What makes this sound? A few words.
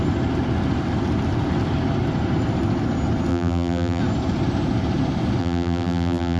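fire truck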